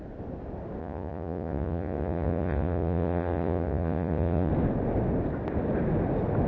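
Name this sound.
wind noise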